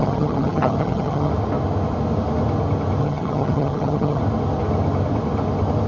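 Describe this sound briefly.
Hoover Visiontech Infinity VTV581NC tumble dryer running a Rapid 40 drying programme with a bathmat inside: a steady hum from the motor and turning drum, with a few faint ticks.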